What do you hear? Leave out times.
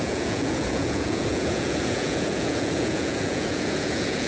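Ocean surf breaking on a sandy beach.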